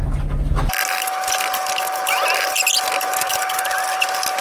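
Stuck plastic engine cover of a 2008–12 Chevy Malibu being wiggled back and forth on its mounts: faint scattered clicks, creaks and small squeaks, over a faint steady high whine.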